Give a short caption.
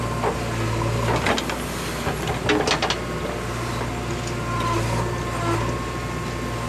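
JCB 3DX backhoe loader's diesel engine running under load while the backhoe digs soil and dumps it into a tractor trolley.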